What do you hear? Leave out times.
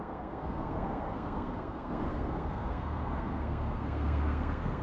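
Road traffic: a steady wash of vehicles passing, swelling and easing with a low rumble.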